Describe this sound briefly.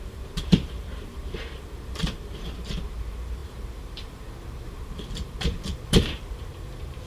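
Scattered sharp metal clicks and knocks from the rooftop tent's telescoping aluminium ladder and its fittings being handled, over a steady low rumble.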